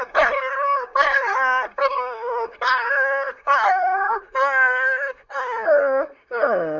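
A man imitating dogs with his voice: a string of drawn-out whining howls, each under a second and mostly held on one pitch, the last two sliding down in pitch.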